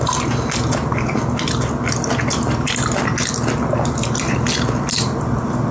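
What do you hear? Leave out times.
Close-up eating sounds: chewing and many small clicks and scrapes of a plastic utensil in a paper cup of spicy Carbo Buldak rice.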